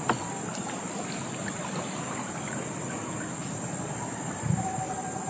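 Steady high-pitched chorus of insects, with a few faint clicks and a soft low thump a little before the end.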